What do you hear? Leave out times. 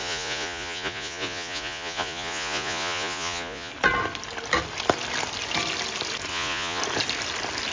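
Marinated chicken pieces deep-frying in hot oil in a stainless steel wok.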